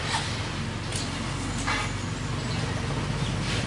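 A steady low motor hum, like an engine running nearby, with a few faint short high sounds over it.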